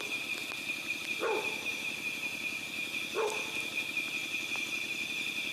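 Night insects keep up a steady high-pitched drone. Three short barks from a distant dog come at the start, about one and a half seconds in, and about three and a half seconds in, with a single sharp click just under a second in.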